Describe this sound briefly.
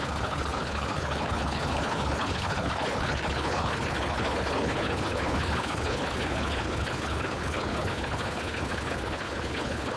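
Scania 143H tipper truck's V8 diesel engine idling steadily.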